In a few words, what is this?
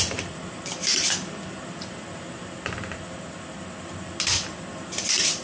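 desoldering pump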